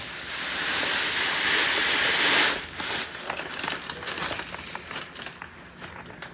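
Cardboard and plastic wrapping rustling and crinkling, building for about two seconds and stopping abruptly about two and a half seconds in, followed by faint scattered ticks.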